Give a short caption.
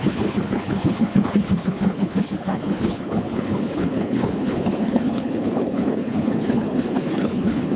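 Steam locomotive, plausibly Southern U class 2-6-0 no. 1638, approaching with its exhaust beating in a rapid rhythm that grows steadily louder.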